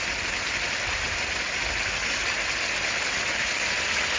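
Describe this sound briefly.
Steady hissing noise that slowly grows louder.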